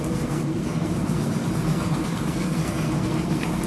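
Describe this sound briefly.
Wool dauber rubbing leather dye into a leather knife sheath, a faint scratchy rubbing, over a steady low hum.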